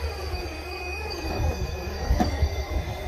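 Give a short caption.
Electric motor and geared drivetrain of an Axial Capra-based RC rock crawler whining as it is driven, the whine rising in pitch with throttle late on, over low rumbling.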